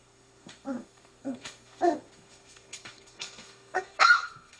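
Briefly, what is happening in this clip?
Golden retriever puppy barking: about six high-pitched yapping barks whose pitch slides downward.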